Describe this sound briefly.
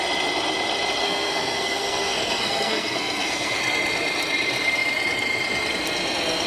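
1:14 scale RC model trucks driving, giving a steady mechanical hum with held tones.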